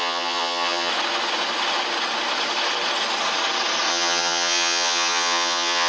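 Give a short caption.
Optare Solo bus engine heard from inside the saloon, running with a loud, rasping mechanical noise, the sign of the engine fault this bus has.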